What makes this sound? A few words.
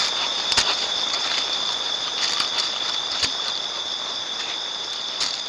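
cricket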